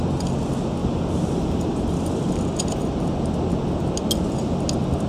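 Steady low background hum, with a few faint metallic clinks of a hand wrench working a pump mounting bolt.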